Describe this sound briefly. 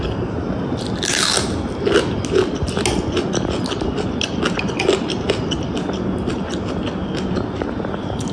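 Close-miked eating sounds: a person chewing and crunching mouthfuls of water rice eaten by hand.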